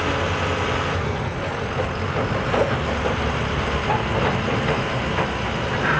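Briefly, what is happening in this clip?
Truck's International DT466 diesel engine running steadily while the crane's hydraulics retract an outrigger.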